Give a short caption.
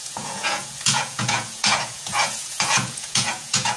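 Hand food preparation at a kitchen counter.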